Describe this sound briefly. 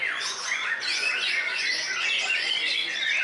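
White-rumped shamas (murai batu) singing in competition.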